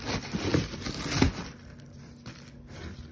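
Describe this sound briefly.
Plastic bubble wrap and shredded paper packing filler crinkling and rustling as a hand digs through a cardboard box.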